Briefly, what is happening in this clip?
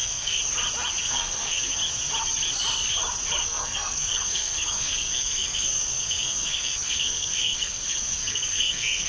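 A steady outdoor insect chorus of crickets chirring: one continuous high-pitched trill layered over a lower, rapidly pulsing one, unchanging throughout.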